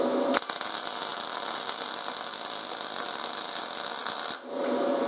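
MIG welding arc on steel, crackling and hissing for about four seconds; it starts about half a second in and cuts off sharply. A steady hum with a faint tone sounds before and after the weld.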